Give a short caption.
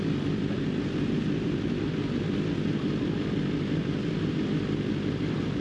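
Sport motorcycle engine running at a steady, even pitch while cruising.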